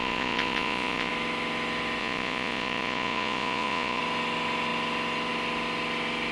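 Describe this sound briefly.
Steady electrical buzzing hum made of several fixed tones.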